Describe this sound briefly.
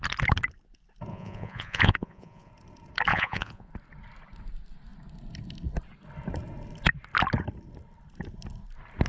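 Underwater sound.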